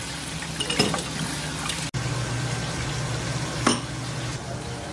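Kitchen tap running into a stainless steel sink while dishes are washed by hand, with two sharp clinks of glass and crockery, about a second in and again near four seconds.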